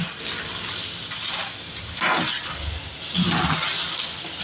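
Dried red chillies being stirred in hot oil in a frying pan with a spatula: a faint, steady sizzle with soft scraping, and one sharp tap about two seconds in.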